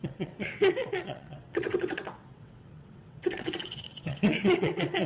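A girl giggling and laughing in two bouts, about half a second in and again near the end. Between the bouts come short, buzzy, rattling bursts, each about half a second long, recurring every couple of seconds.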